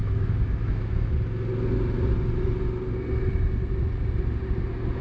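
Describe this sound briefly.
Adventure motorcycle engine running at a steady cruising speed on a dirt road, with a low rumble of tyres and wind.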